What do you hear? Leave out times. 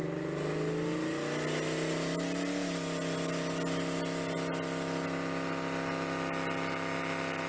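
Vortech-supercharged 347 stroker V8 of a 1990 Ford Mustang run on a hub dyno.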